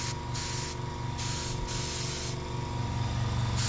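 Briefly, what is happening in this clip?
Hand airbrush spraying suede paint, hissing in many short repeated bursts over a steady hum.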